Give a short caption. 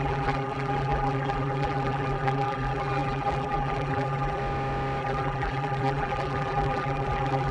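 Electric motor and propeller of a Parkzone Icon RC seaplane, picked up by a camera mounted on the plane: a loud, steady whine held at constant throttle in flight, over a steady hiss of rushing air.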